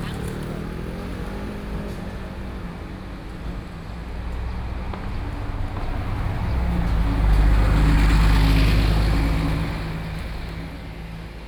Chaguan St., Banqiao Dist., New Taipei City - Walking in a small alley
Walking in a small alley, Walking through the market
Please turn up the volume a little. Binaural recordings, Sony PCM D100+ Soundman OKM II
New Taipei City, Taiwan, 31 July 2015, 07:22